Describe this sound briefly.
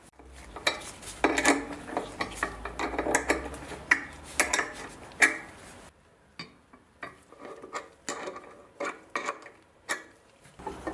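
Metal parts of a can-sealing machine being handled and fitted together during reassembly: irregular clinks and taps of steel on cast iron, in several bursts with short pauses between.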